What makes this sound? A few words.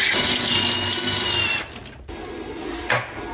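power drill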